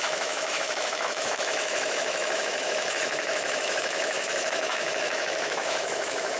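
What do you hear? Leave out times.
Clevedon Steam miniature steam engine running fast on steam: a rapid, even mechanical beat with hissing steam, which is leaking past the piston rod.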